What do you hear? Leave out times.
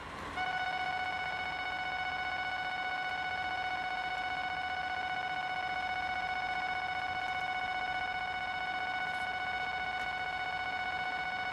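Japanese level-crossing warning alarm ringing steadily, a loud pitched tone.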